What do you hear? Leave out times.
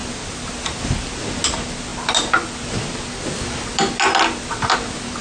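Light clicks and taps of small metal parts being handled on a drill mill. There are a few scattered clicks.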